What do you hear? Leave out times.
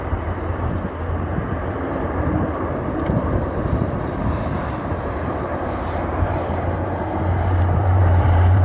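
Cessna 525A CitationJet CJ2+ twin turbofan engines running at taxi power as the jet rolls along the taxiway.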